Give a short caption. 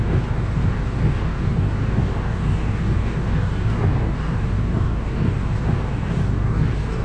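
Heavy rain falling on a car and the flooded road, heard from inside the cabin over a steady low rumble from the car.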